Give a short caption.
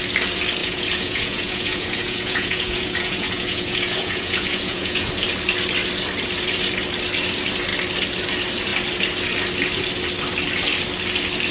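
Breaded cod fillets shallow-frying in oil in a cast-iron skillet: a steady, even sizzle.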